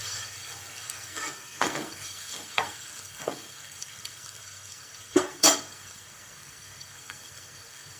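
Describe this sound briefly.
Thick vegetable curry sizzling in a non-stick kadai while a spatula stirs it, scraping and knocking against the pan now and then.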